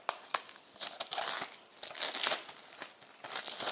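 Plastic shrink wrap being torn and peeled off a Blu-ray case, crinkling in several bursts with sharp crackles.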